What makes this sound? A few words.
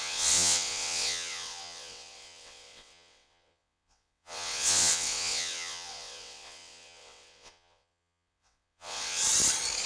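miter saw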